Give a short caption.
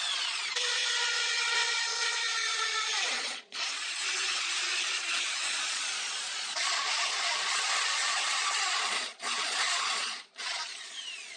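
Handheld electric drill boring into the mortar joints of brickwork. It runs in long stretches, with its pitch rising and falling as the speed changes, and stops briefly a few times.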